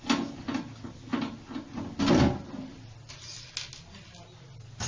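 A screwdriver working screws out of an amplifier's sheet-metal cabinet: a run of small clicks, a louder clunk about two seconds in, and another knock near the end.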